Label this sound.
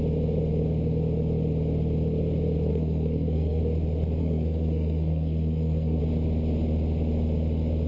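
airplane engine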